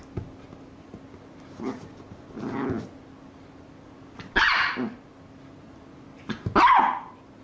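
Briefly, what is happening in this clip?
Chihuahua barking in play.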